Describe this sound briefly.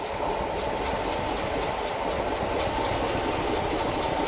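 Class 26 diesel locomotive's Sulzer six-cylinder engine working hard as the train pulls away, heard from the carriage behind.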